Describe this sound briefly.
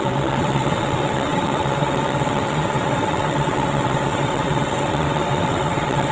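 A steady machine drone: a constant hum with a few fixed tones over a hiss, unchanging in level throughout.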